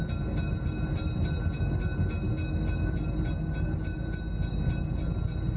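Diesel engines of a GE 44-ton switcher locomotive running steadily, with a steady high whine over a dense low rumble. The sound is heard from inside the cab as the locomotive rolls slowly along the yard track.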